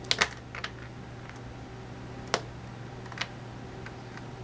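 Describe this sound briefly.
Scattered light plastic clicks and taps from a Dell Inspiron 2650 laptop's keyboard and connector as fingers work to seat a plug back into its socket.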